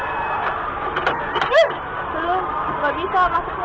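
Brief bits of people's voices over steady outdoor background noise, with a faint continuous tone running underneath.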